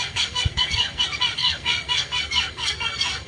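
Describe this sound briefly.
Southern lapwing (quero-quero) calling faintly.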